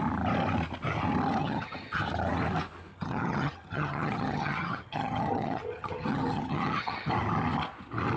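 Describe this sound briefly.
Rottweilers growling during a playful tug-of-war over a rope.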